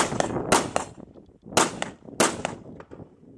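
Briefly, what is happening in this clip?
Semi-automatic rifle fired rapidly in competition.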